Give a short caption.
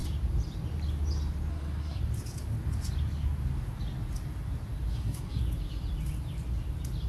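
Small knife dicing tomato and onion held in the hand, giving soft, irregular clicks and cuts, over a low outdoor rumble with birds chirping.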